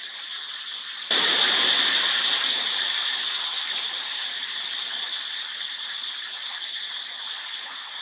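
Steady, high-pitched insect chorus that jumps louder about a second in and holds steady after.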